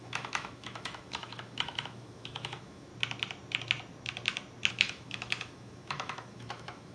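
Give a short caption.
Typing on a CoolerMaster Quickfire Rapid keyboard fitted with lubed Cherry MX Vintage Black linear switches, 62 g springs, a custom plate and thick PBT keycaps: a rapid patter of keystrokes.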